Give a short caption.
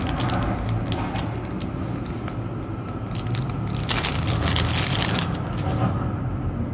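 Handling a Canon EOS R camera body while fitting its battery.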